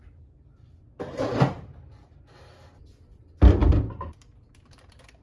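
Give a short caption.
Kitchen handling noises: a utensil stirring and scraping dry rolled-oat granola in a ceramic bowl and a paper-lined air-fryer basket, with a few short knocks.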